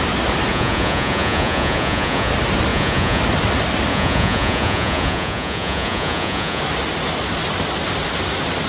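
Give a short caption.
Waterfalls rushing, a steady wash of falling water.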